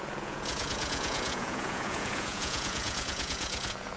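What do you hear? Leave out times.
Machine-gun fire in rapid bursts that start and stop several times, over a steady low rumble.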